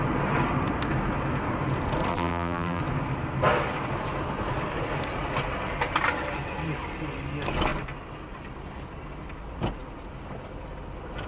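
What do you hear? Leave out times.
Road and engine noise inside a moving car, picked up by a dashcam, with several sharp knocks and thumps.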